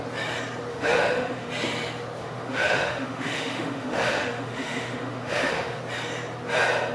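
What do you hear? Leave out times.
A woman breathing hard and rhythmically through a set of one-arm kettlebell swings.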